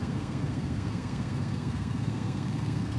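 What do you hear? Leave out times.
Gravely garden tractor engine running steadily and loud, close by.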